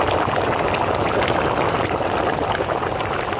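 A pot of rice boiling hard over a wood fire, frothing, with a steady dense bubbling.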